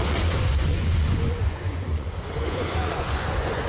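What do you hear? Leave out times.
Black Sea waves washing onto the shore in a steady wash of surf, with wind rumbling on the microphone.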